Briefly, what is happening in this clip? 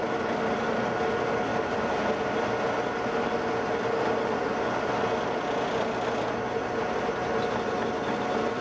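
Metal lathe running at a constant speed while a boring bar takes a light cut inside a steel bore: a steady running noise with a constant whine of several fixed pitches.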